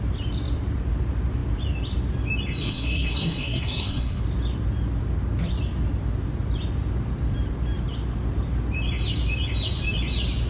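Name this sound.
bird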